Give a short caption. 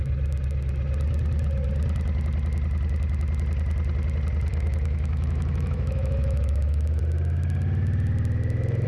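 Vehicle engine running steadily while driving.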